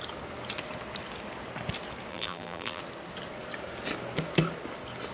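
Eating by hand: chewing and mouth sounds with the soft squish of fingers mixing rice and fish curry on a steel plate, and scattered light clicks, a few sharper ones about four seconds in.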